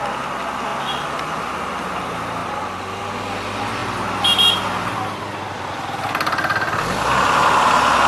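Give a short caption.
Motor vehicle engine running amid street noise.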